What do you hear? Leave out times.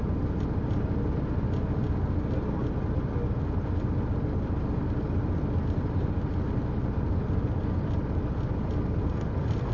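Detroit Diesel Series 60 diesel engine of an MCI D4000 coach, heard inside the cabin from the rear seats, running with a steady drone.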